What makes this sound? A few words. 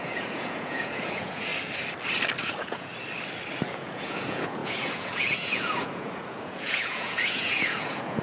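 fishing reel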